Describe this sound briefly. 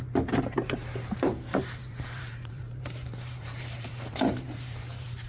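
A steady low electrical buzz from the car while it is under test for a parasitic battery drain, with scattered sharp clicks and knocks from hands working at the battery terminal, fuse box and multimeter leads.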